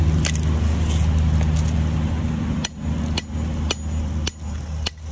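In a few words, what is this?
tool on pot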